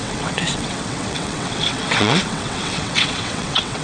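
A kangaroo biting at a slice of bread held out to it: two or three sharp clicks near the end. About two seconds in there is a short, low, falling voiced sound.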